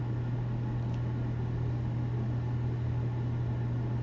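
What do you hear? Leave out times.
A steady low hum with a faint hiss over it, unchanging throughout, with no other events.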